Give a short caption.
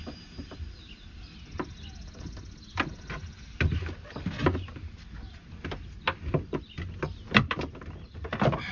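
Heavy 1/0 battery cables being handled and pushed into place by hand, with irregular rustling, clicks and knocks of cable and hands against the boat's hull and fittings.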